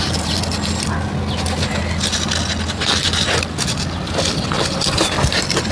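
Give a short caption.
Close-up eating by hand: fingers handling food on a banana leaf.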